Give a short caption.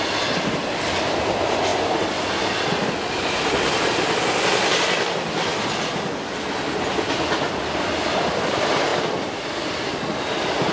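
Double-stack intermodal freight train rolling past: a steady rumble of the well cars with wheels clicking over the rail joints.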